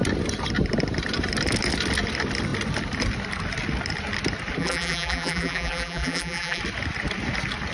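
Wind buffeting the microphone and a knobby bike tyre rolling over a sandy dirt track, with scattered clicks and crunches from the gravel and the bike, one sharper click about four and a half seconds in.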